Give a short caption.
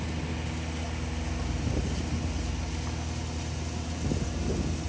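An engine idling steadily.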